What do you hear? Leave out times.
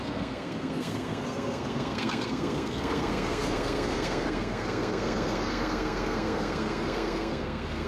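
Mercedes-Benz tipper truck's diesel engine running under load while its hydraulic tipper body lifts to tip asphalt.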